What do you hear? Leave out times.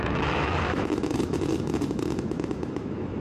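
Aerial fireworks bursting: a rush of noise.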